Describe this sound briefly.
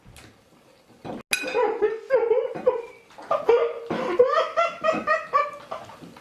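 People laughing hard in repeated bursts.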